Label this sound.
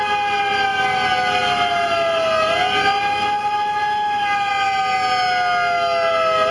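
siren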